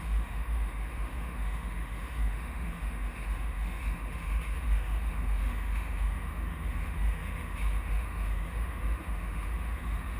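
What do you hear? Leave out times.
Steady road and wind noise from a moving vehicle, with heavy low wind rumble on the exposed microphone.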